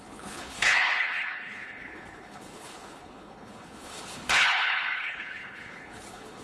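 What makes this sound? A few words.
wooden staff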